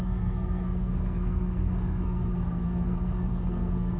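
Steady low hum of a car idling, heard inside the cabin, with one constant low tone over a rumble.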